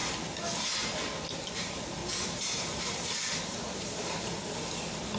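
Spoon and chopsticks clinking and tapping against ceramic bowls and dishes while eating: a handful of sharp, irregular knocks over a steady background rumble.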